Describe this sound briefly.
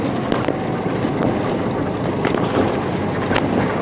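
Car driving slowly along a rough dirt track, heard from inside: a steady rumble of tyres and body.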